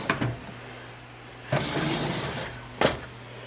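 Steel cabinet drawers full of drill bits. One is pushed shut at the start with a clunk. About one and a half seconds in, another slides out on its runners for about a second, the bits inside clinking, and it stops with a sharp knock.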